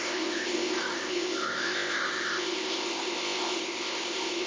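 Electric food processor running loudly and steadily, grating chunks of fresh coconut meat, with a constant motor hum; it cuts off abruptly at the end.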